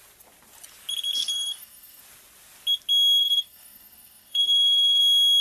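Bondmaster bond tester's alarm beeping at one high, steady pitch as its probe passes over drilled holes in a Kevlar composite panel, each beep a flaw indication. A short stuttering beep comes about half a second in, two more just after the middle, and one long beep of about a second near the end.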